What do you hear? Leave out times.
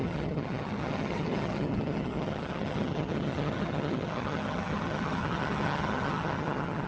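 A long train of passenger coaches passing close by, its wheels rumbling on the rails, with wind buffeting the microphone.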